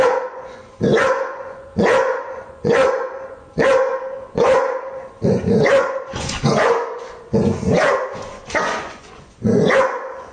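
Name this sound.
dog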